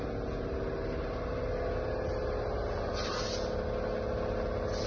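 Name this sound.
machinery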